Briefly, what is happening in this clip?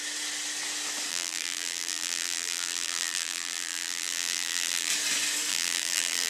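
Battery-powered Plarail toy train, a Hitachi E653 series model, running on plastic track: a steady high motor and gear whine with the wheels rattling on the track.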